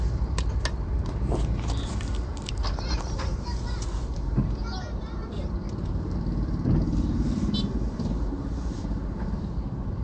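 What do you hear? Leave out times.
Steady low rumble of a car engine and road noise heard from inside the cabin while crawling in slow traffic, with indistinct voices and a few sharp clicks over it.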